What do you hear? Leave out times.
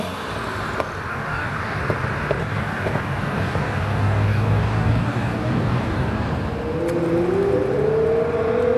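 High-performance car engines accelerating one after another.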